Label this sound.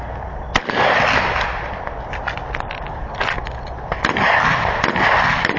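rifle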